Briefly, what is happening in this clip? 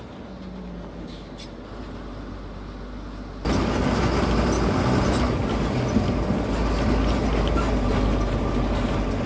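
Diesel MSRTC bus engine heard from inside the cab beside the driver: a steady, moderate hum while driving.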